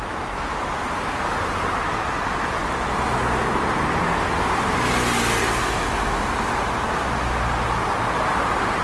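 Steady city road traffic, with a vehicle's engine and tyres passing close by, loudest about five seconds in.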